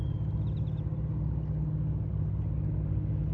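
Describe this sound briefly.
Shrimp trawler's diesel engine running steadily as the boat motors past.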